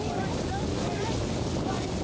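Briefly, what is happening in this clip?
Heavy wind buffeting on the microphone over a steady low rumble as the camera moves on the water alongside a racing longboat.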